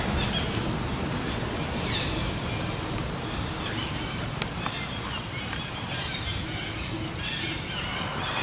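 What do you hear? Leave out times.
Forest ambience with many short, high chirps of birds calling on and off over a steady background hiss.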